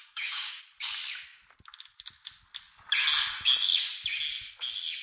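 Swiftlets twittering: rapid chirping calls repeated about twice a second, with a short break of faint clicks about one and a half seconds in, then louder again.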